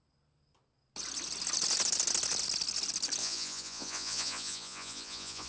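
Dense chorus of night insects: a steady, high-pitched hiss of fast ticking that starts suddenly about a second in and cuts off abruptly at the end.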